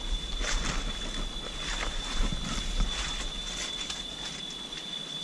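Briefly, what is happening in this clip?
Footsteps through dry leaf litter on a forest trail, with irregular rustles and light snaps, over a steady high-pitched insect drone.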